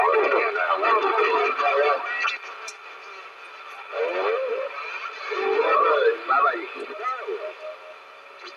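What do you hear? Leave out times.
Voices of distant AM stations on the 11-metre CB band, heard through a CB radio's speaker, garbled and fading under static.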